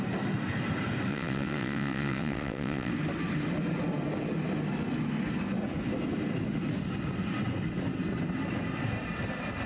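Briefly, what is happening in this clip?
A train running past.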